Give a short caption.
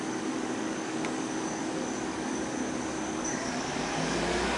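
Steady hum of running machine-shop machinery.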